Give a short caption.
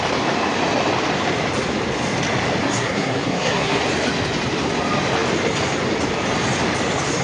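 Passenger coaches of a train passing close by at speed, their wheels clattering over the rail joints in a steady loud rush of wheel and track noise, with brief high squeals here and there.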